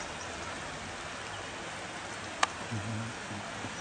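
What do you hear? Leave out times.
Steady hiss of heavy rain falling, with a few sharp taps and short clusters of knocks scattered through it.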